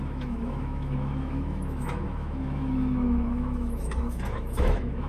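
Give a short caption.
Telehandler's diesel engine running steadily.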